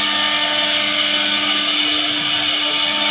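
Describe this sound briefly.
CNC router spindle running at speed while its bit routes a groove into a solid-wood door panel: a steady whine of several tones over the hiss of the cut.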